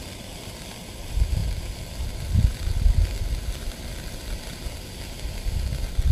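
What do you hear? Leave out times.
White Bengal flare burning with a faint, steady sizzling hiss, with a few short low thumps.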